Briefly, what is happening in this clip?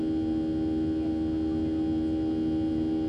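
Boeing 737 jet engine drone heard inside the cabin during the climb after takeoff: a steady hum with one strong low tone and its overtones over a rushing noise.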